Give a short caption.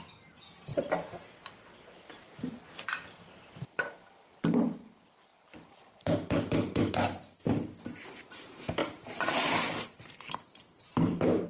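Metal hand tools clinking and knocking against the aluminium crankcase of a Honda Dio 50cc two-stroke engine as it is dismantled.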